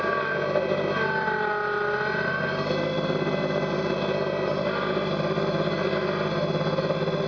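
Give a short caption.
Kubota BX sub-compact tractor's three-cylinder diesel engine running steadily while the front loader is worked.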